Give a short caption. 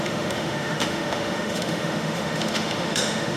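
Wooden chopsticks scraping and clinking against a stainless-steel bowl as a thick sauce is scraped out into a plastic box, with scattered light clicks and a wet squish.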